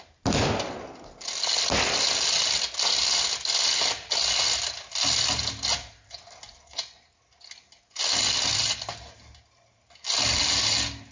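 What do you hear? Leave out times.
A 2-ton chain fall worked by hand under load.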